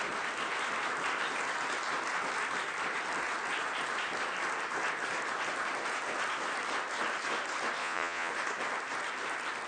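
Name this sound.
applause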